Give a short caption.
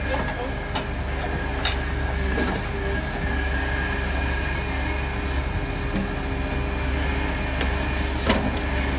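Mini excavator's engine running steadily as it digs out a tree stump.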